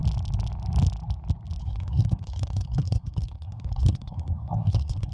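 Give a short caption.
Mountain bike rolling fast down a rough dirt trail: a constant low rumble of wind and jolting on the microphone, with frequent irregular rattles and clacks as the bike bounces over the bumps.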